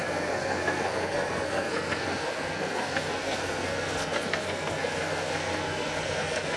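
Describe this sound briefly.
Crawler bulldozer working: its diesel engine runs steadily under load over a continuous clanking rattle from the steel tracks.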